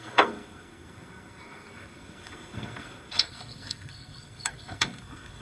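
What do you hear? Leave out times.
Scattered clicks and knocks of hand tools and parts being handled while fitting cooling hoses in an engine bay.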